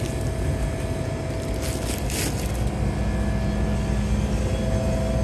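Steady low rumble with a constant electrical hum, the room tone of a small grocery store lined with running glass-door refrigerated cases. A couple of faint brief rustles come about one and a half to two and a half seconds in.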